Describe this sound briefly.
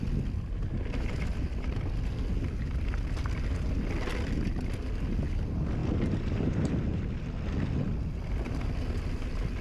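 Wind buffeting the camera microphone while a Norco mountain bike descends a dirt trail, its tyres rolling over packed dirt and loose rock and the bike rattling and knocking over bumps throughout.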